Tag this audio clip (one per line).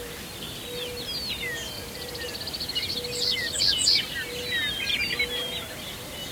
ambience
birds
country
doves
morning
peaceful